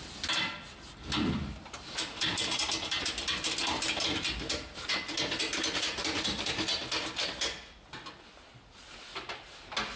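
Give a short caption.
A few sharp metal knocks.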